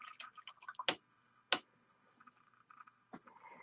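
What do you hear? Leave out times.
A quick run of small clicks and taps.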